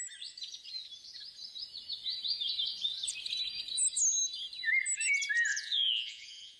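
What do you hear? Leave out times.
Wild birds singing.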